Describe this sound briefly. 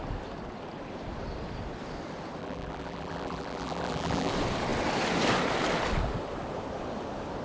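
Sea waves washing, with wind buffeting the microphone.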